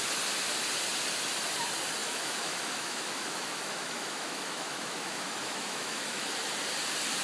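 Steady rushing of the Reedy River falls, an even hiss of falling water with no breaks.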